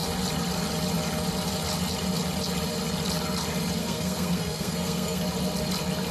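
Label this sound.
fuel pump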